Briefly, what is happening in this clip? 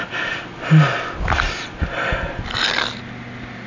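A man breathing heavily and panting.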